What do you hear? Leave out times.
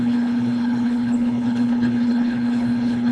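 Belt-driven round column mill-drill running at a slow belt speed, its motor and spindle giving a strong, steady hum while the drill is fed down by hand into the workpiece.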